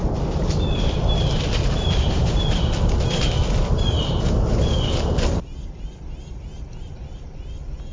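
A bird calling: a run of about seven short, falling chirps, roughly one every two-thirds of a second, over a steady low rumbling background. About two-thirds of the way in the sound cuts to a quieter background with fainter chirps.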